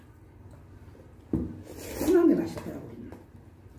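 A short wordless vocal sound from a diner, loudest about halfway through, mixed with the noisy slurping and sucking of someone eating cold noodles.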